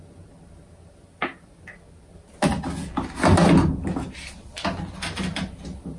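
Household handling noise: a small click, then a loud burst of clattering and rustling about three seconds in, followed by lighter knocks and rustles.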